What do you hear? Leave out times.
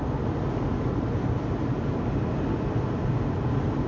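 Steady road noise inside a car cabin at highway speed, a constant low rumble of the moving car.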